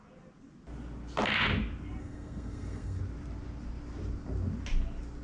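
A pool shot: one loud, sharp clack of cue and billiard balls about one and a half seconds in, then a fainter click a few seconds later, over a steady low hum.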